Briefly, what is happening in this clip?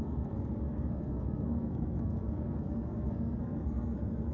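Steady low engine and tyre rumble heard inside a car's cabin while driving.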